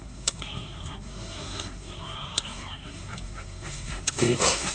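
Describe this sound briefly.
A fork clicks lightly against a metal tray a few times.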